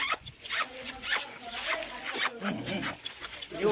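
Dry leaf litter crackling and rustling in a quick series of short scrapes as a rope-tethered dog shifts about on it.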